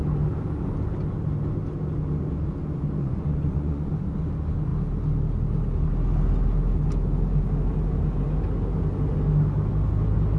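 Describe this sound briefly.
Car engine running steadily with tyre and road rumble, heard from inside the cabin while driving on a wet road.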